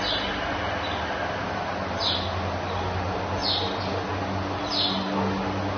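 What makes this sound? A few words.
bird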